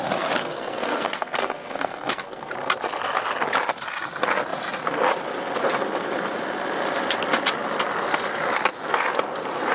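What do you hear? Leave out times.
Skateboard wheels rolling on pavement, with repeated sharp clacks of the board snapping and landing during flatground tricks.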